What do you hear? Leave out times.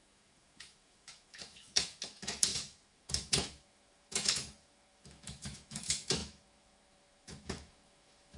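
Carrion crow's claws clicking and tapping on a bare wooden floor as it walks about, irregular sharp clicks, some in quick clusters.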